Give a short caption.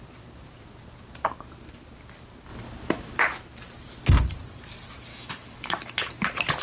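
Plastic paint squeeze bottles being handled and set down on a table.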